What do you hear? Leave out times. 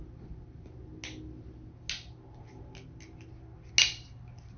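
Nabalis Morse channel-aluminium balisong being flipped: light, scattered clicks and taps as the handles swing around the blade and meet.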